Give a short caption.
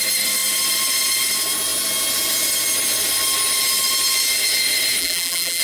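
Bandsaw running and cutting a thick block of wood along a curved outline: a steady high whine over the hiss of the blade in the wood, with a few brief changes as the cut turns.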